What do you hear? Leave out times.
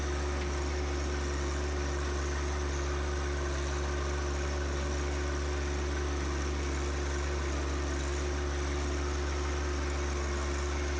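John Deere 1025R compact tractor's three-cylinder diesel engine running steadily at an even speed, loud and close.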